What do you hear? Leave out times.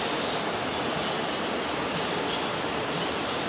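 A 10-car Bombardier R179 subway train running through an underground station at express speed without stopping: a loud, steady noise of steel wheels on rail.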